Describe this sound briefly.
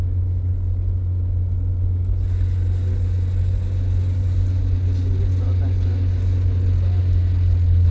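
Car driving, heard from inside the cabin: a steady low engine and road drone.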